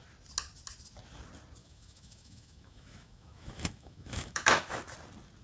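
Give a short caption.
Soft handling sounds of watercolour painting: a paintbrush scrubbing and tapping as it mixes paint on the palette and lays swatches on paper, in scattered scrapes and clicks.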